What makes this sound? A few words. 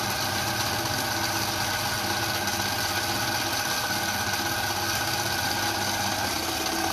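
water pump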